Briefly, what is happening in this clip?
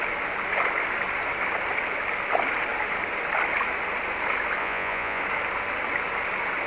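Steady rushing outdoor ambience, like running water, with faint scattered ticks.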